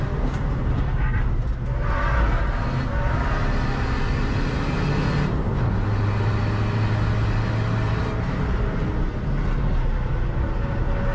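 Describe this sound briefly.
Seat Ibiza FR's 2.0 TDI common-rail diesel engine running hard on track, heard from inside the cabin together with tyre and road noise. Its pitch holds and shifts between gears.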